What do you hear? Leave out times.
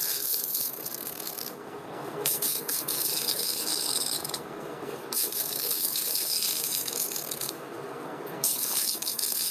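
MIG welder laying a bead along a crack in a steel Eaton rear axle housing, the crack that was leaking gear oil.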